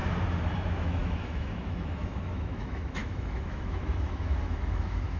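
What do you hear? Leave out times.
Outdoor ambience of distant road traffic: a steady low rumble.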